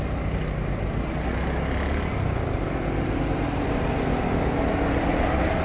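Road traffic noise heard while moving along a busy road: a steady rush of engines and tyres, with a faint engine hum in the middle seconds.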